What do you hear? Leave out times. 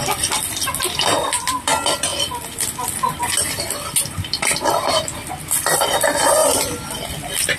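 Boiled eggs sizzling and crackling as they fry in an iron wok.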